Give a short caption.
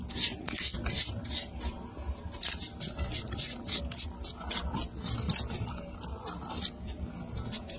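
Cat claws raking a corrugated cardboard scratcher.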